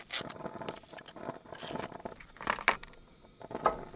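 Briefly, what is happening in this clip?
Cookware, dishes and utensils being handled at a camp stove: a string of separate clinks, scrapes and sharp knocks.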